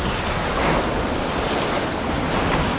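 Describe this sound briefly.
Sea waves washing on the shore with wind buffeting the microphone, a steady rushing noise with a heavy low rumble.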